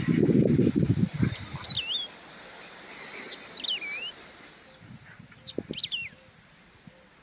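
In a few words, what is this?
bird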